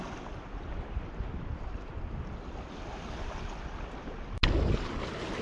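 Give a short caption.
Wind buffeting the camera microphone over small waves lapping at a sandy shore.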